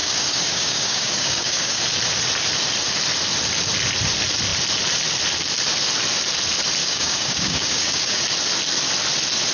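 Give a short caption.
Heavy downpour: a steady, dense hiss of rain falling.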